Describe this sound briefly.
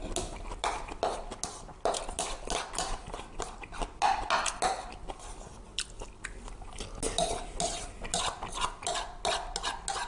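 Close-up eating sounds: chewing mouthfuls of rice mixed with soy-marinated crab, with a wooden spoon clicking and scraping against a plastic bowl as the last of the rice is scooped up.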